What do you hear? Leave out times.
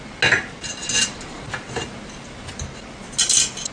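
Metal clicks and clinks from a hex key, screws and aluminium extrusion frame parts of a 3D printer being handled and fitted during assembly.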